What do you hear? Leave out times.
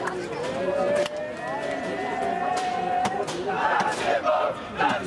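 A group of footballers shouting and chanting together in a victory huddle after a cup-final win, with many voices at once and sharp claps throughout.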